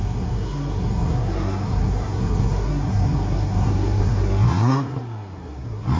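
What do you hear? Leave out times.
BMW M340i's B58 3.0-litre turbocharged straight-six idling through a newly fitted Milltek downpipe and full exhaust system.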